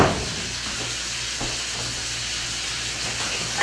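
A large beef roast searing in a stainless steel sauté pan on an electric burner, a steady sizzle, with a soft knock right at the start.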